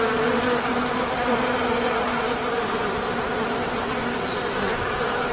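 Honeybee colony buzzing in a steady hum around its small nuc box hive, a strong colony packed into the box.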